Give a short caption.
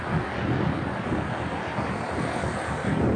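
Heavy rain falling on a paved road, a steady hiss, with a loud, uneven low rumble running under it.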